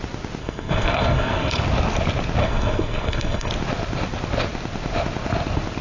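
Close handling noise: a winter jacket rustling against a chest-mounted camera, with scattered sharp clicks and taps as an ice-fishing rod is handled. It starts about half a second in and is loudest at first, then thins to occasional clicks.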